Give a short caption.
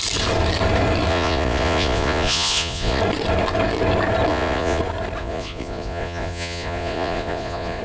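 Close-up mouth sounds of eating.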